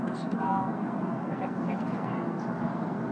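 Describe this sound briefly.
Steady cabin noise inside an Airbus A340-600 airliner in flight: an even, low rush of airflow and engine drone.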